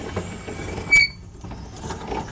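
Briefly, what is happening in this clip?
Homemade wood-twisting machine's gear train and carriage running with a light mechanical clatter. Two short, high metallic squeaks cut through it.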